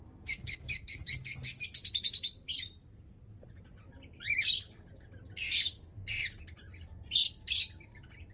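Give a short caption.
Caged pet parrots chattering.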